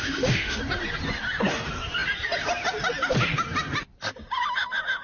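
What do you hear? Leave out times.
Several people laughing and snickering.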